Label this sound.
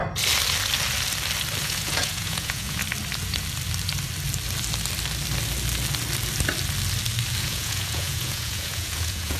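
frying food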